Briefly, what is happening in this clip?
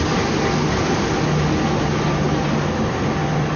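CC 201 diesel-electric locomotive running with a steady low drone as it draws a passenger train along the platform, the coaches rolling past.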